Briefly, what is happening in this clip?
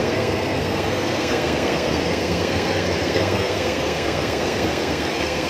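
Steady mechanical hum and rushing noise that does not change.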